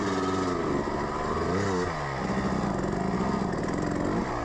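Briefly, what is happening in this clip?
Dirt bike engine running under load, its pitch rising and falling with the throttle.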